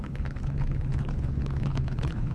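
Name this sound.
rain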